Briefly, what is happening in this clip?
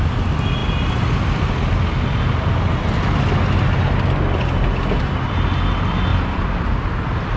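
Street traffic: engines of passing cars, buses and motorbikes running in a steady rumble.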